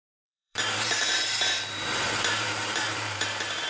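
A steady hiss with a low hum underneath and a few sharp clicks scattered through it, starting suddenly about half a second in and fading near the end.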